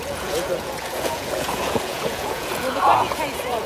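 Several people's voices chattering in the background, with small waves lapping at a microphone held at the water's surface.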